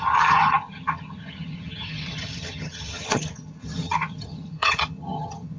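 Tippe top spinning on a non-stick frying pan: a faint scraping whir from its tip on the pan. A loud short rattle comes about half a second in, and sharp clicks come about three and a half and five seconds in. A faint steady hum runs underneath.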